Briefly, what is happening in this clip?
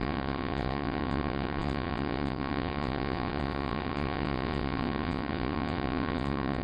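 Steady heavy-vehicle engine rumble with a few steady humming tones, running unbroken.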